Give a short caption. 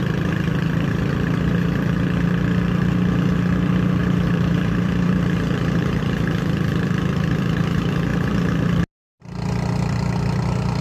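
Engine-driven rice threshing machine running steadily while rice stalks are fed into its drum, a continuous loud engine hum with the whir of the threshing drum.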